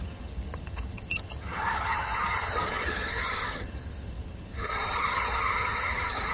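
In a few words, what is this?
fishing reel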